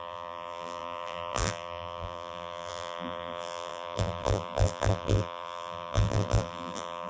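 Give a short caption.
Laptop keyboard keys tapped in short, uneven runs as a web search is typed.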